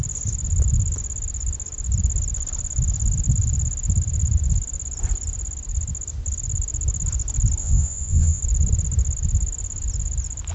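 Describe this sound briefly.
Crickets trilling in one steady, unbroken high note.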